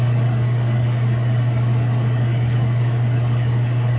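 A steady low hum with an even hiss behind it.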